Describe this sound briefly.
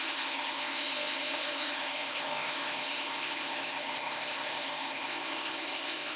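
WEN benchtop thickness planer cutting a board.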